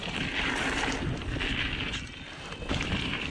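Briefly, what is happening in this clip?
Mountain bike rolling down a loose gravel trail: tyres crunching and crackling over the stones, with many sharp clicks and rattles from the bike jolting over bumps.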